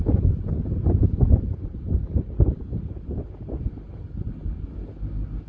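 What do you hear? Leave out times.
Strong gusting wind buffeting the microphone.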